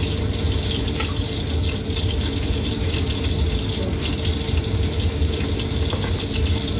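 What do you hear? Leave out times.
Steady rushing hiss with a faint steady hum, unchanging throughout, and now and then a light clink of a fork on a steel bowl.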